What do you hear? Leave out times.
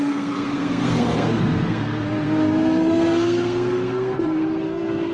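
Porsche 992 GT3 R racing cars, their naturally aspirated 4.2-litre flat-six engines at full throttle on track.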